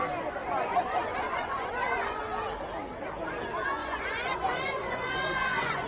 Oxford, Oxfordshire, UK - Sports Day Race, 2014
Noise / sound of the two key-stages' sports day at St Barnabas School. A race takes place during the recording. Recorded with a Zoom H4n with Windcat on, close to the 'spectators'.